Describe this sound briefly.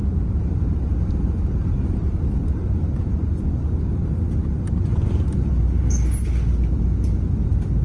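Steady low rumble of an Airbus A380-842 during takeoff.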